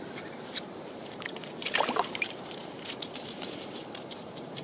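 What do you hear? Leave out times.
Small clicks and taps from an ice-fishing rod, line and tackle being handled by hand over the fishing hole.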